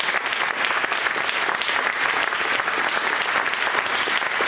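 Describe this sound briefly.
Audience applauding, sustained even clapping from a roomful of people.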